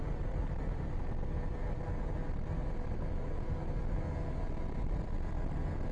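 Car travelling at highway speed: loud, steady road and wind rumble, with a faint steady engine hum.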